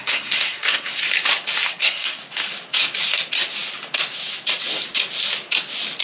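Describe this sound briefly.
Scissors cutting through a pattern.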